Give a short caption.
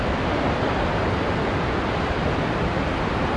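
Steady rushing noise of a distant waterfall, falling water heard as an even hiss.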